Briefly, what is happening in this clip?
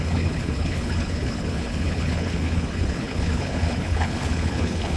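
A motorboat engine idling with a steady low hum.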